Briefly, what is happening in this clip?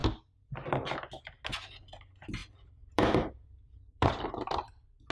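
Hands handling a MacBook Air's plastic power adapter, its cord and the cardboard box tray and folder: irregular knocks, clicks and rustles.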